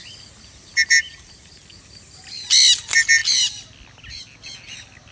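Sun conures giving harsh, high-pitched squawking calls in short bursts: one at the start, two about a second in, a loud run of calls from about two and a half to three and a half seconds in, then fainter calls.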